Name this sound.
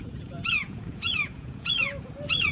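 seabird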